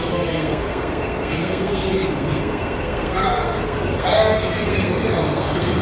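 A man speaking Mandarin into a handheld microphone, his voice carried over a steady, fairly loud background noise.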